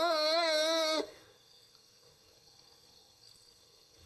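A voice holding one long wailing note with a wavering vibrato, cut off abruptly about a second in. After that only a faint hiss remains.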